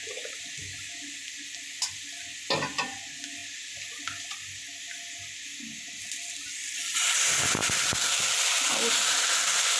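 Sliced onions and garlic frying gently in oil in an iron karahi, with a few short scrapes and taps of a metal spatula. About six and a half seconds in, water poured into the hot oil sets off a sudden, much louder sizzle that keeps going.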